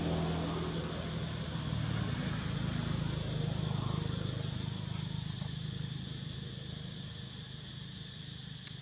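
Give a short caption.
Outdoor ambience.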